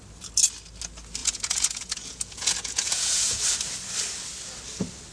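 Foil crisp packet crinkling and rustling as a hand rummages in it, a run of sharp crackles that is loudest about two and a half to three and a half seconds in. A short low thump comes near the end.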